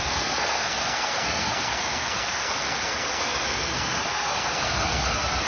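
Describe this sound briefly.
Cooling tower water falling from the fill like heavy rain and splashing into the basin.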